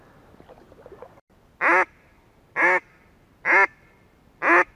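Hand-held duck call blown by a hunter: four short, loud quacks, evenly spaced about a second apart.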